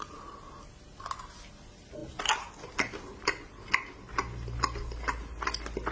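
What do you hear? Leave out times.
Close-miked chewing of candy.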